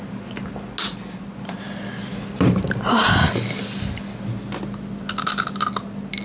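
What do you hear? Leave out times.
Close-up crunching and chewing of dry, uncooked Mamee Monster snack noodles, broken by irregular crisp bites.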